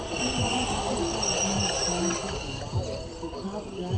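Radio-controlled 1/8-scale short course trucks racing on a dirt track. Their motors make a steady high-pitched whine that fades after about halfway, with faint low voices underneath.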